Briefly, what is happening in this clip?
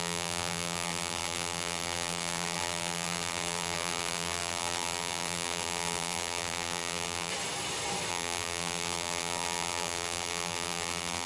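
Band sawmill running, its blade cutting lengthwise through a teak log with a steady rushing noise.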